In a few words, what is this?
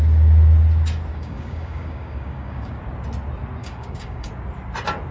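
vehicle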